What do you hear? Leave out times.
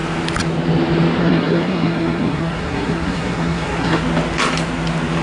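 A steady mechanical hum, with a few light clicks and taps as hands work a carbon fibre tank infill free of its plastic clips on a motorcycle fuel tank.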